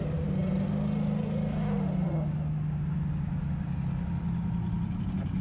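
Off-road vehicle engines running under load with a steady low drone during a tow-strap recovery, a Jeep Wrangler pulling a stuck Land Rover Discovery. The drone drops slightly in pitch about one and a half seconds in.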